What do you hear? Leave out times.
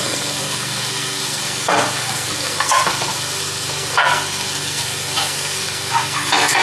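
Kitchen tap water running with a steady hiss while bean cans are rinsed, broken by four or five sharp knocks as the cans are handled.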